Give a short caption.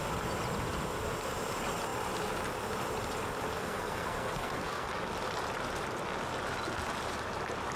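A semi-truck's diesel engine runs at a slow crawl as it passes close by.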